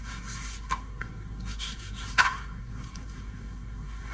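Thin-bladed knife scraping and slicing along raw lobster tail meat on a wooden cutting board, skinning the tough orange new-shell layer off the meat, in short scratchy strokes. A sharp knock about two and a half seconds in is the loudest sound.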